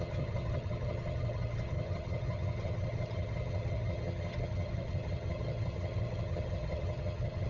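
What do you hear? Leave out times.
Vehicle engine idling steadily, a low, even, rapidly pulsing hum, most likely the tow vehicle hitched to the camper.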